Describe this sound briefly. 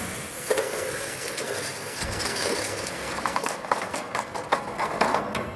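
FROMM automatic steel-strapping head feeding a 32 mm (1-1/4") steel strap around a paper-wrapped bundle of steel tubes and drawing it tight.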